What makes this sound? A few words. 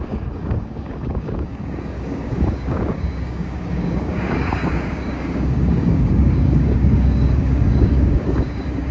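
reversing alarm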